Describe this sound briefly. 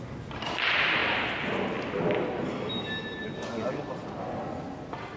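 Large billiard hall ambience: scattered knocks and thuds with short ringing clacks of carom balls and cues from nearby tables, over a murmur of voices.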